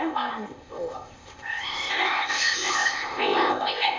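Children's voices chattering and calling out in a group, growing louder from about two seconds in with a rising high-pitched call.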